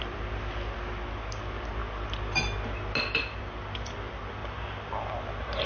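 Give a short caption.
Metal spoon clinking against a glass soup bowl while scooping broth.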